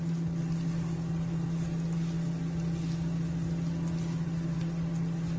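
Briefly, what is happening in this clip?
A loud, steady mechanical hum with one strong low tone that never changes, under the faint scraping of a spatula stirring green beans and mince in a non-stick wok.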